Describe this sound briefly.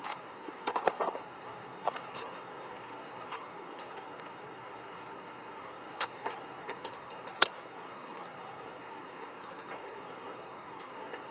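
Scattered, irregular metallic clicks and clinks of hand tools and parts being handled during motorcycle front-end assembly, with fork tubes being fitted into the triple clamps, over a steady background hiss.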